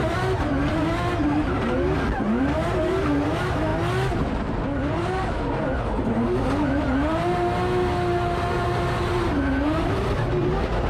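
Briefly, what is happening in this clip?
Drift car engine revving hard.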